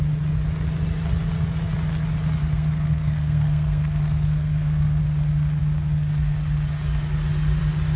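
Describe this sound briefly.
Deep, steady bass drone from a car audio system's subwoofers, one low note held for long stretches over a rumbling lower bass.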